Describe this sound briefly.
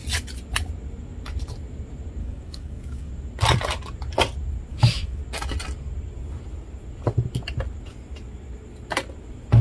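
Scattered clicks, taps and brief rustles of small parts of an HP printhead cleaning kit (plastic clips, syringe) being handled.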